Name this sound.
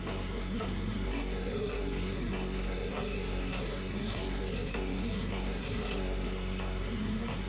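machine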